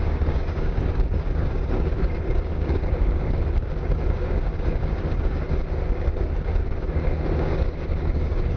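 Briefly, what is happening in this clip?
Kawasaki GTR1400 touring motorcycle's inline-four engine running at steady cruising speed, mixed with a steady wind rush and rumble over the helmet camera's microphone.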